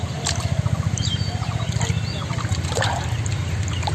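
Light water sloshing and trickling as people wade chest-deep, over a steady low rumble, with a few faint clicks and brief high chirps.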